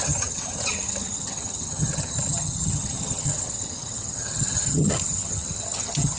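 Steady high-pitched chirring of crickets, with a few low bumps, the loudest about five seconds in.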